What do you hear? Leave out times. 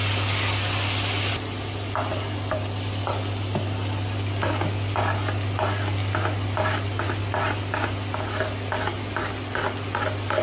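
Vegetables sizzling in a stainless steel pot as they are stirred, with sharp clinks and scrapes of the utensil against the pot and a steady low hum from the electric cooktop.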